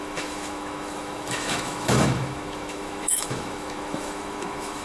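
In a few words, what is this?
mallet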